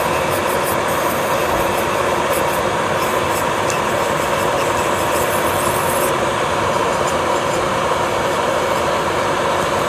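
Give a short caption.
Electric nail drill (e-file) running steadily with a constant whine.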